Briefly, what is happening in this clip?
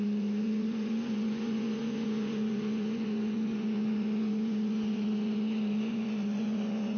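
1985 Dodge diesel pickup pulling a sled at full throttle.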